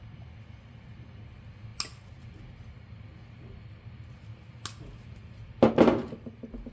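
Hand tools at work on electrical wire: two short sharp clicks a few seconds apart, then a louder metallic clatter about five and a half seconds in that rings briefly as it fades.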